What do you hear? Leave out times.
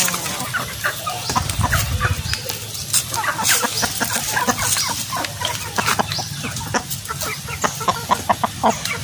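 Backyard chickens and roosters clucking.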